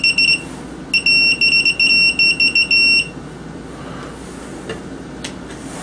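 Pro'sKit MT-2017 analog multimeter's continuity buzzer giving a high-pitched beep each time the probe tips are tapped together. A run of quick on-off beeps, a brief break just after half a second in, then a longer run that stops just before three and a half seconds in. After that only a few faint clicks.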